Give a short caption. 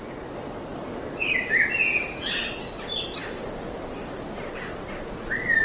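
Birdsong.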